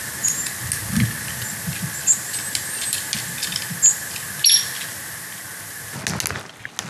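Small birds giving short, high chirps and one sharp call about four and a half seconds in, with scattered light ticks. Near the end comes a quick run of crunching and cracking.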